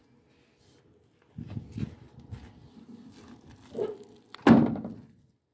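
Door of a 1965 Chevrolet Impala two-door being shut with one loud thunk near the end, after a few seconds of shuffling and light knocks as someone climbs out of the car.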